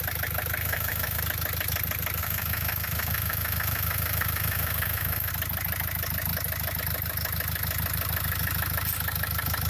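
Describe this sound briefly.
Fiat Ducato 2.5 TD four-cylinder turbodiesel idling steadily.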